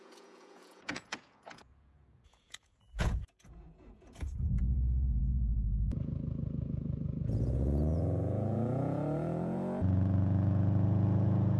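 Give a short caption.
A car engine starts after a few sharp clicks and is revved, its pitch climbing on each rev.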